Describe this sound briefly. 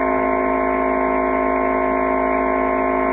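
Steady electrical hum: a constant buzz of several fixed tones that never changes.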